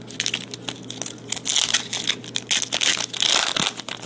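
Foil wrapper of a Topps Chrome baseball card pack being torn open and crumpled by hand: a run of irregular crinkling crackles, loudest in the second half.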